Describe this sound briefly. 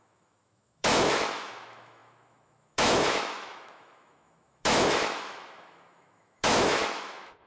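Glock 30 compact pistol firing .45 ACP rounds from a 10-round magazine.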